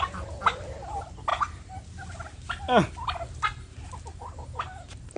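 White domestic turkeys calling: a scatter of short calls, with one louder call falling in pitch about two and a half seconds in.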